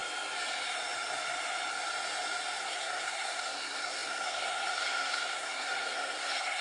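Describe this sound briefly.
Small handheld craft heat-tool dryer blowing steadily over wet acrylic paint: a constant rush of air with a steady motor whine.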